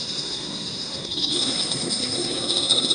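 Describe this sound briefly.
Insects chirping outdoors in rapid pulsed trills, one trill after another.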